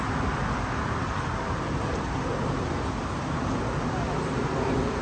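Steady background noise with faint, indistinct voices mixed in.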